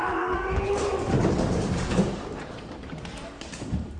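Two stuntmen crashing through a wooden stair railing and tumbling down a staircase: a clatter of breaking spindles and many knocks and thuds that slowly die away, with a shout in the first second.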